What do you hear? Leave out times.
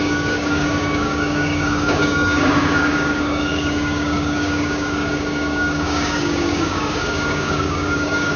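Steady hum and rumble of meat-processing-line machinery and plastic modular conveyor belts, with a constant low tone throughout.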